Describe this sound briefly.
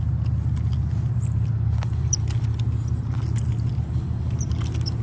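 Steady low rumbling noise on the microphone, with scattered light clicks and rattles from nunchaku being swung.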